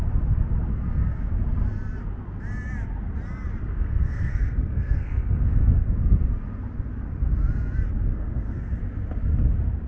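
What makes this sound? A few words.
bird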